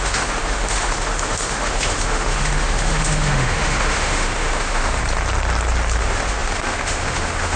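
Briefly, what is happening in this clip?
Steady rain falling on wet pavement and roofs, with many small drops and drips ticking through it.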